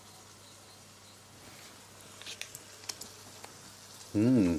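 A few light clicks and taps as meat slices and garnish are set onto a ceramic plate by hand, over a faint steady hum, then a short voiced 'mm' with a rising-then-falling pitch near the end.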